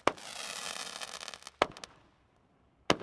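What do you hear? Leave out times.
Aerial fireworks going off.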